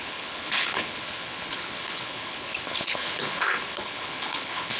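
A baby's hands patting and handling cardboard board books: a handful of short, sharp taps and brief scuffs at irregular moments, over quiet room tone.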